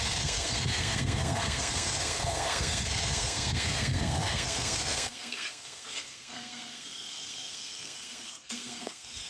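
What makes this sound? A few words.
hiss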